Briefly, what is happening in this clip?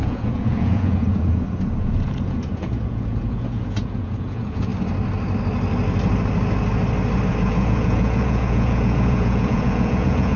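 Ford F-350's 7.3-litre Powerstroke V8 turbo-diesel heard from inside the cab, running steadily under load while towing a heavy trailer.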